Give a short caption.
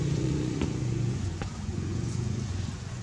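A motor vehicle engine passing by.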